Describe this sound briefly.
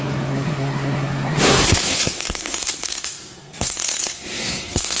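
MIG welding arc from a Lincoln Power MIG 200 as steel bar stock is welded onto a combine grate.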